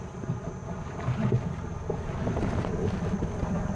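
Small tour boat's outboard motor running slowly with a steady low rumble, with wind buffeting the microphone.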